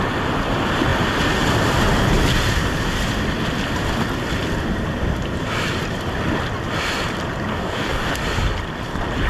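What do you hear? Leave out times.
Whitewater rapids on a steep creek rushing steadily.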